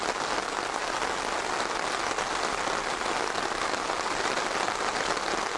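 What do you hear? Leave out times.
Steady rainfall, an even hiss that holds without breaks or changes.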